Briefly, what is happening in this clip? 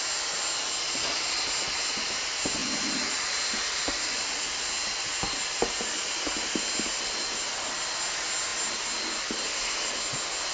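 Dyson V6 cordless vacuum running steadily through a flexible hose attachment with a high motor whine, picking up loose styrofoam beads, with scattered small clicks as the beads are drawn into the tube.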